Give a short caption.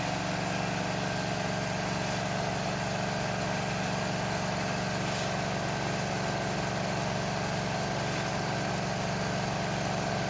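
High-pressure drain jetter running steadily, its engine-driven pump holding an even note, with the nozzle's water jet spraying and flushing sludge out through a pipe.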